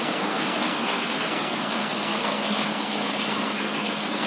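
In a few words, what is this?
rain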